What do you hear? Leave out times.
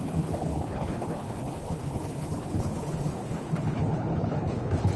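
A 1/8-scale live steam train running along its track: a steady rumble of wheels on rail, with scattered sharp clicks.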